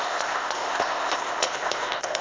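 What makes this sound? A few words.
clapping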